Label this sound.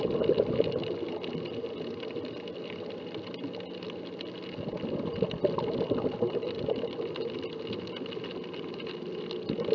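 scuba bubbles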